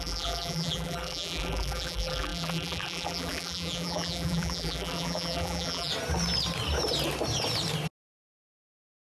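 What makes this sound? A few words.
bird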